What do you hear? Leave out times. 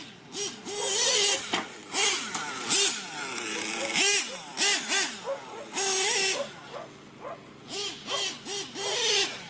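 Clockwork-modified Picco Boost .28 nitro RC engine running through a tuned pipe on its first tanks of fuel, while still being broken in. It revs up and down repeatedly, with many short high-pitched bursts of full throttle between stretches of lower, falling pitch.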